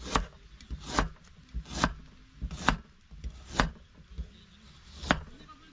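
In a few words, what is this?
knife chopping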